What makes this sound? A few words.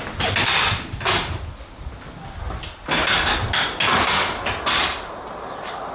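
bell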